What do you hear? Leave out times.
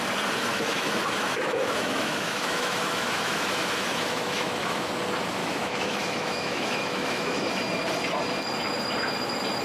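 Steady mechanical hum and hiss with a few sharp clanks.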